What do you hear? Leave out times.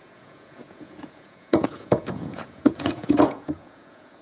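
Small loose metal parts of a Frister & Rossmann sewing machine clinking and knocking as they are handled and set down on a hard work surface.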